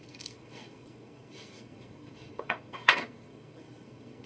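Two or three sharp clinks of small hard objects being handled, about two and a half seconds in, the last the loudest, over a low steady hum.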